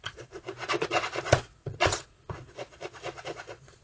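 The tip of a thin stick tool dabbed and scratched rapidly against a small black ink pad to load it with ink: a fast run of short scratchy taps that pauses briefly a little under two seconds in.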